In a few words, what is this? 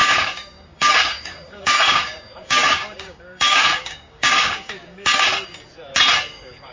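hammer on anvil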